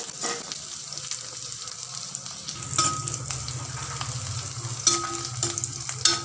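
Garlic cloves sizzling steadily as they fry in hot sesame oil in a kadai, with a spatula scraping through them in several short strokes.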